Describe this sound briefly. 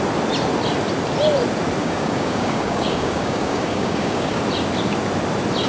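Sparrows and finches chirping around backyard seed feeders: short high chirps scattered throughout over a steady outdoor hiss.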